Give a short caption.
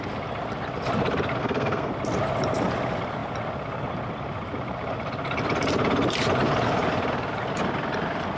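GasGas ES700's single-cylinder four-stroke engine running while the enduro bike is ridden along a trail, getting louder for short stretches several times.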